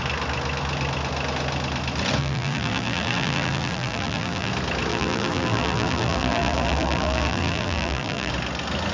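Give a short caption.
Kubota L2050 compact tractor's diesel engine running as the tractor is driven, its pitch stepping up and down several times with the throttle.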